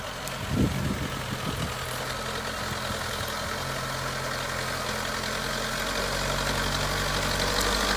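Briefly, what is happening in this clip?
JCB backhoe loader's diesel engine working, its revs rising and falling as the front loader bucket pushes earth and debris.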